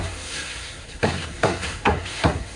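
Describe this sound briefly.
Hand tools scraping and knocking on a soil and gravel bed.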